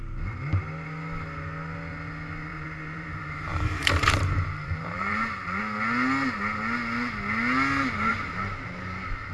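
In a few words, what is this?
snowmobile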